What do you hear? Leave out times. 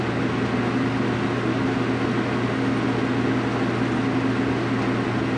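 Steady mechanical hum.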